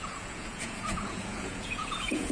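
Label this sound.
bird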